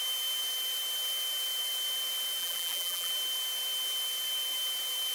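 Electric paint spray gun running steadily while spraying watered-down primer: a constant high whine over an even rush of air.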